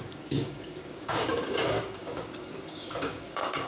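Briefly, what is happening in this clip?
A spoon knocking and scraping against a plate while scooping out mashed potato.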